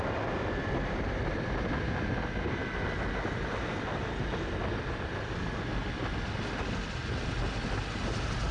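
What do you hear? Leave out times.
Honda CRF250L single-cylinder engine running at a steady road cruise, heard under heavy wind rushing over the microphone.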